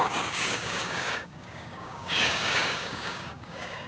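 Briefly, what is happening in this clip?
A man breathing heavily.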